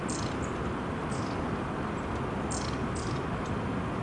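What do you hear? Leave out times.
Steady outdoor background hiss with about five brief, faint high-pitched chirp-like sounds scattered through it.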